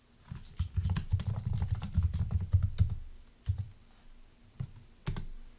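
Typing on a computer keyboard: a quick run of keystrokes for about two and a half seconds, then a few single clicks near the end.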